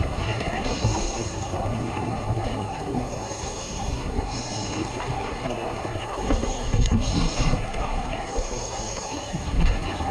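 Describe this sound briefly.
Scuba regulators heard underwater.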